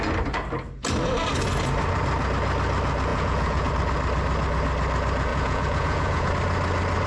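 Pettibone PM245 wheel loader's engine running steadily, loud close up, with a brief dip in sound about a second in. The engine is driving the Allison Torqmatic transmission's pump while clutch and torque-converter charge pressure build for a gauge test.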